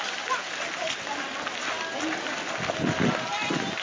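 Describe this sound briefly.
Background chatter of many people talking at once as a group walks on gravel, with their footsteps on the gravel.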